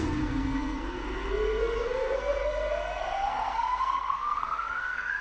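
A dramatic suspense sting: a sudden hit, then a single tone rising steadily for about six seconds over a low rumble, a riser from a TV drama's background score.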